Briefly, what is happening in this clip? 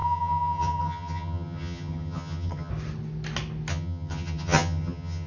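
Dover hydraulic elevator's chime.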